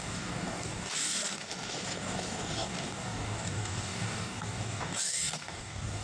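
Cordless drill run in two short bursts about four seconds apart, each lasting about half a second, over a steady low hum.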